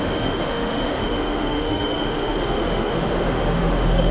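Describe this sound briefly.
Trane XB13 central air conditioner's outdoor condensing unit running, with its three-blade condenser fan turning: a steady whir with a constant high tone over a low hum. A few stretches of heavier low rumble come and go.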